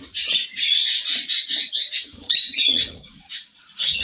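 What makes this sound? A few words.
parakeet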